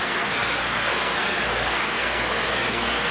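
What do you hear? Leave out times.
Shallow rocky river rapids rushing steadily.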